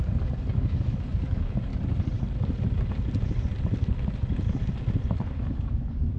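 A vehicle driving over a rough, stony road, with steady rumble, rattling and small irregular knocks and wind buffeting the microphone, while rolling on a tyre that has just burst.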